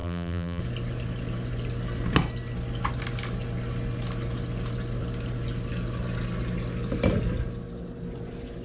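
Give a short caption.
Water bubbling and trickling in aerated live-bait minnow tanks over a steady electrical hum.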